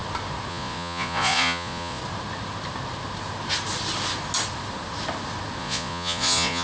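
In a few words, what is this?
model locomotive parts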